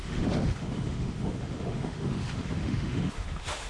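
Wind buffeting the microphone: a steady low rumble with a stronger gust about half a second in.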